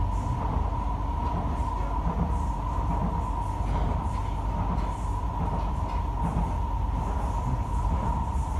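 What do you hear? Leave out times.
Interior of a Kawasaki & CSR Sifang C151A metro train carriage running along the line.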